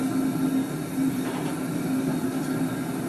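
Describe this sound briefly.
Gas burner firing into a homemade furnace made from an old gas cylinder, running steadily with a low, even rumble as the flames blow out of the top; the furnace is being heated to melt copper. A few faint clicks sound over it.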